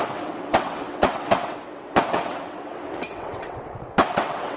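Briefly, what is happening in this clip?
Handgun shots fired in quick strings of two to four with short pauses between, each crack ringing briefly.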